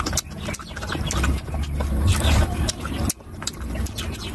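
Close-miked ASMR eating sounds: wet chewing and lip smacking of oily mutton curry and rice eaten by hand, heard as a stream of quick clicks over a low rumble.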